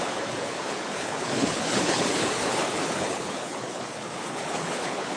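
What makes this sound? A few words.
ocean waves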